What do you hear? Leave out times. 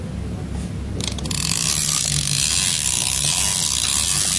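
Vintage Garcia Mitchell 300 spinning reel being cranked by hand, its gears and ratchet clicking and whirring.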